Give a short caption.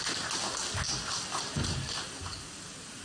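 Scattered, thin applause.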